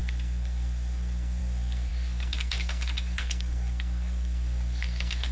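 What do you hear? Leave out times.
Typing on a computer keyboard in short bursts of rapid key clicks with pauses between them, over a steady low hum.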